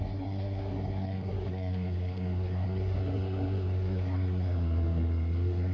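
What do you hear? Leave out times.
Diesel engine of a heavy earthmoving machine running hard.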